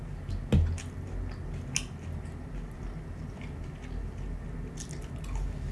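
Close-miked eating of a ketchup-dipped chicken nugget: biting and chewing with scattered wet mouth clicks, and a thump about half a second in.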